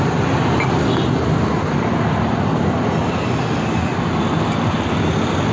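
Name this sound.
hammer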